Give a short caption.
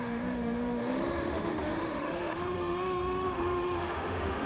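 Several 500 cc kartcross buggies racing, their engines revving up and easing off in turn, with the pitch rising and falling as the machines overlap.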